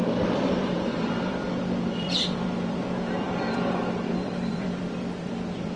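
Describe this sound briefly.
A steady low hum of room noise, with a few short high bird chirps.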